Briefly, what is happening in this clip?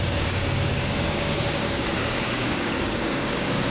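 Steady room background noise.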